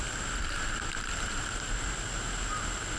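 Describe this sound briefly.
Nearly quiet, with a faint steady hiss.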